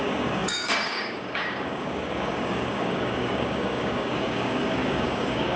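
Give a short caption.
Handheld gas blowtorch burning with a steady hiss while its flame heats a cracked glass jar, which gives a few sharp cracks and clinks as the glass breaks under the heat.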